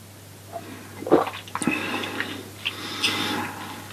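A man sipping and swallowing beer from a glass, then tasting it with soft wet mouth sounds and lip smacks; the sounds begin a little under a second in and are faint.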